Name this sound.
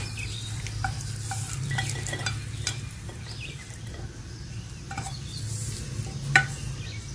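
frying food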